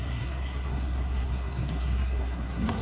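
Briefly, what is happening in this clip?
Outdoor ambience: a steady low rumble of wind on the microphone.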